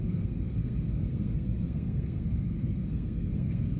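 Steady low rumble of a passenger airplane's cabin noise, heard from inside the cabin as the plane descends on its landing approach.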